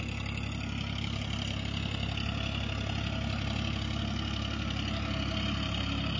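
Farmtrac 45 tractor's diesel engine running steadily as it pulls a disc harrow through dry soil, growing slightly louder as it draws nearer.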